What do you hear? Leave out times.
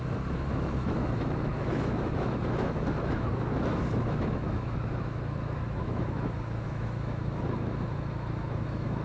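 Motorcycle engine running steadily while riding along, with wind and road noise on the camera's microphone.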